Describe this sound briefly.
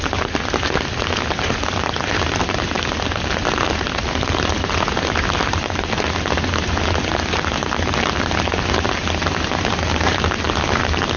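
Rain falling on an umbrella held overhead: a dense, steady stream of small drop ticks over an even hiss.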